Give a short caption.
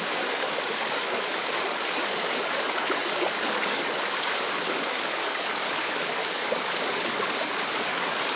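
Shallow river running over stones and around a boulder, a steady rush of riffling water.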